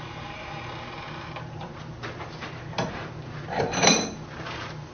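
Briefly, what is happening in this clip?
Red-hot iron scroll handled on the jaws of a blacksmith's vise with an iron rod: scraping and light knocks of metal on metal.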